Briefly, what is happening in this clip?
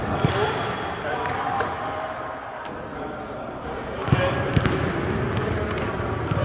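Basketballs bouncing on a hardwood gym floor during a three-point shooting drill, a series of sharp knocks ringing in the reverberant hall, with indistinct voices under them.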